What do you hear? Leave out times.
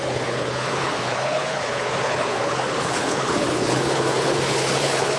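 Off-road 4x4's engine running loud and steady on a hill climb.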